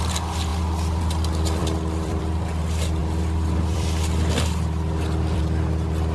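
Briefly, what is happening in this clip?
A steady, low engine hum holding one pitch, with scattered faint clicks and rustles over it.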